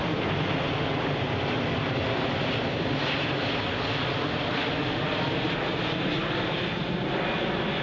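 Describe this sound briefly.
KLM Boeing 777-200's two GE90 jet engines running at approach power as it flies low overhead on final approach with its gear down.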